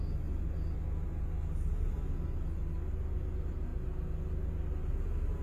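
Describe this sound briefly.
Car engine idling, heard from inside the cabin as a steady low rumble.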